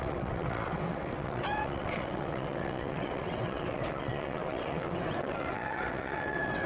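Steady background hiss with a few brief, high animal calls scattered through it, and one sharp click about five and a half seconds in.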